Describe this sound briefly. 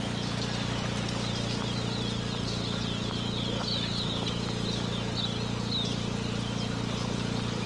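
Many short, high chirping animal calls repeating over a steady low hum.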